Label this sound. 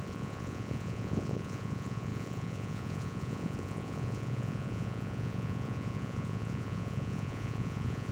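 boat engine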